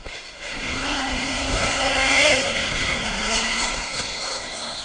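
Snowmobile engine running as the sled passes: it builds to its loudest, with a rushing hiss, about halfway, then its pitch falls and it fades as it moves away.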